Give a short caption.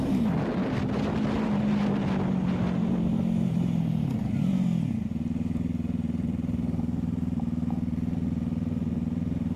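Motorcycle engine heard from the rider's helmet camera. Its note rises and falls with the throttle during slow riding.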